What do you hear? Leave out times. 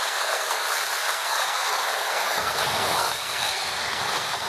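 Toy electric trains running on tinplate track: a steady rattling hiss of small wheels and motors on the metal rails.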